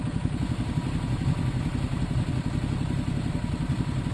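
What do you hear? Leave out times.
Ducati twin-cylinder motorcycle engines idling at a standstill.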